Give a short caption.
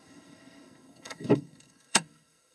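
A Volkswagen Golf V 2.0 TDI diesel (engine code BMN) is cranked on its starter in several short attempts that do not catch: a cold-start problem.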